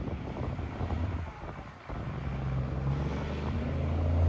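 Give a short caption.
Diesel engine of a long-hood Kenworth semi pulling a dump trailer, accelerating away through several gears, the note climbing and dropping back at each shift and loudest as it passes.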